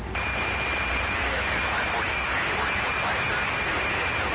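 Bilevel passenger cars of a departing train rolling past with a steady low rumble. Over it a scanner radio hisses with a steady high tone; this switches on abruptly just after the start and runs on.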